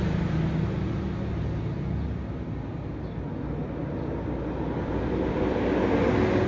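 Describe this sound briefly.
Road traffic going by: vehicle engines running past one after another.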